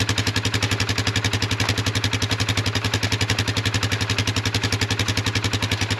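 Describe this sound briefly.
Engine running steadily.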